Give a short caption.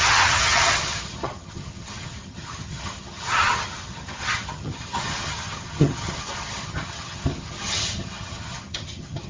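Soft rustling and swishing of stretchy jersey fabric being pulled up and draped over a dress form.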